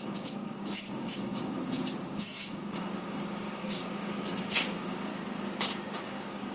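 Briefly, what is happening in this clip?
Irregular clinks and taps of roti-making at a gas stove.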